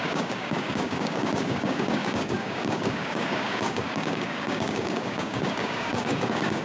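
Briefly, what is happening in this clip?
Aerial fireworks in a finale barrage.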